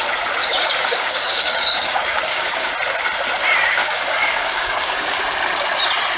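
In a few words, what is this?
stream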